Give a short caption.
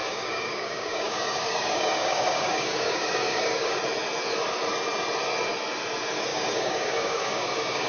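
Parlux 3800 compact hair dryer, a model with a built-in silencer, blowing steadily as a continuous rush of air. Its user finds it not that quiet, but not really loud either.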